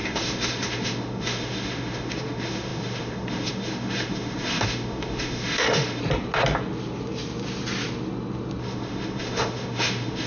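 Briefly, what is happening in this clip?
A pat of butter melting in hot olive oil in a frying pan, giving small scattered crackling pops.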